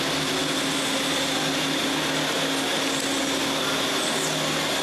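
Aerial tramway running: a steady mechanical hum from the drive machinery and haul ropes, with a constant low drone and a faint high whine over a noisy rumble.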